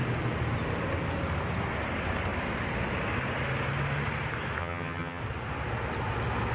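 Road traffic: cars passing close by on the road, with the low hum of the Caesar 8x8 self-propelled howitzer's diesel engine as it drives away. The engine hum swells briefly about three and a half seconds in.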